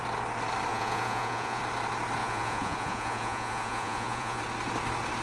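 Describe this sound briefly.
E-Z Pack rear-loader garbage truck's diesel engine running steadily.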